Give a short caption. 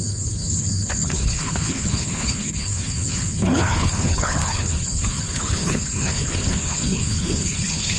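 Steady high-pitched chorus of crickets, with scattered knocks and rustles of a spinning rod and reel being cast and worked.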